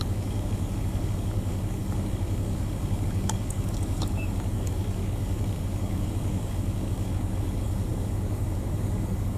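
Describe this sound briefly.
Steady low engine rumble with an even hum, unchanging throughout, with a few faint clicks now and then.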